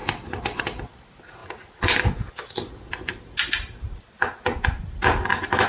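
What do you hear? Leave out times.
Wooden play-food pieces clicking and knocking against each other and on a wooden cutting board as they are handled and cut apart with a toy knife.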